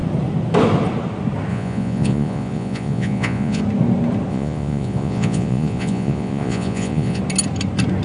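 Light metallic clicks and taps of hand tools (feeler gauge, open-end wrench) on the rocker arms and adjusting screws during a valve-clearance adjustment, with one sharper knock about a second in, over a steady low hum.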